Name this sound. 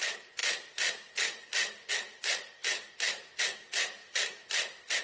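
metronome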